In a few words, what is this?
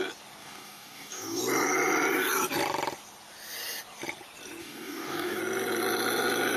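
monkey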